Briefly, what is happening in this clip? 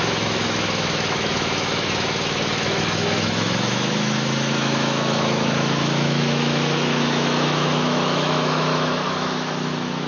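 Great Dane Super Surfer stand-on mower's engine running while the mower is driven on its first test after a new hydraulic wheel motor was fitted.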